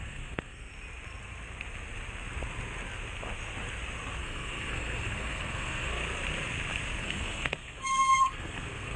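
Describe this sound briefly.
Motorcycle engine running at low speed in stop-and-go traffic, its pitch rising and falling, over a steady hiss of rain and wind on the microphone.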